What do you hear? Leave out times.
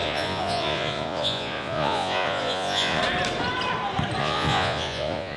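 Live basketball game sound in a gymnasium: a ball bouncing on the hardwood court amid many overlapping crowd and player voices and shouts.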